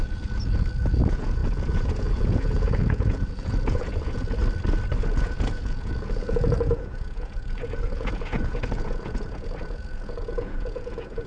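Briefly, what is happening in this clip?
Yeti SB6 mountain bike ridden downhill over dirt and rock: a constant rush of wind on the microphone, tyres rolling on the trail, and frequent knocks and rattles as the bike goes over bumps.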